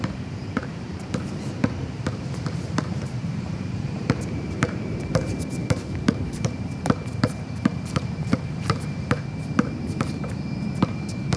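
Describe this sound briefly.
Basketball bounced on concrete.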